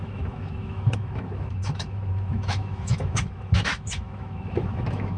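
Boat engine idling with a steady low hum, with a cluster of sharp slaps and knocks about one and a half to four seconds in.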